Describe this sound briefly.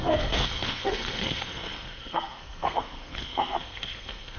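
Red junglefowl moving through dry leaf litter.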